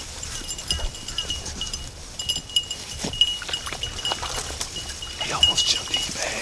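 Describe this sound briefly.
Beagles baying in the distance as they run a rabbit's track, faint wavering calls, over a thin high tone that pulses on and off.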